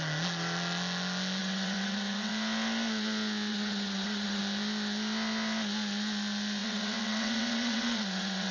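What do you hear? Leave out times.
Onboard sound of a USF2000 race car's Mazda 2.0-litre four-cylinder engine at racing revs.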